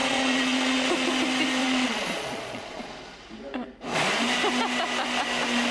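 Countertop single-serve blender running with a steady motor tone. Partway through it slows and stops, then starts up again a moment later and runs on.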